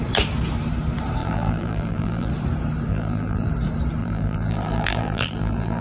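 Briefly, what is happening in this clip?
Pressure flaking a jasper blade.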